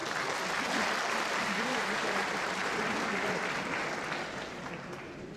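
An audience applauding in a hall: the clapping builds up just after the start, holds steady, and thins out over the last second or so.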